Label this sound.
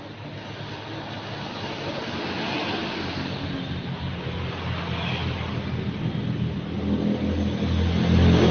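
vehicle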